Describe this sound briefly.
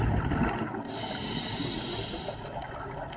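Scuba diver breathing through a regulator underwater: four loud bursts of exhaled bubbles, and shorter hisses of inhalation through the regulator between them.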